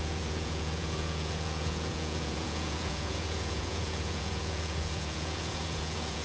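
Cessna 152's four-cylinder Lycoming engine and propeller heard from inside the cockpit, a steady drone with wind noise, on short final approach to landing.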